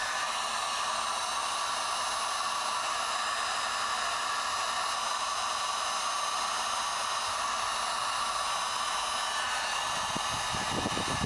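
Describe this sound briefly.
Hair dryer switched on and running steadily: a rush of air with a fixed whine.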